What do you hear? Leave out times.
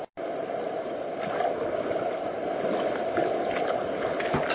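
Sea water churning and rushing around a sea kayak's hull as it is paddled through foaming white water.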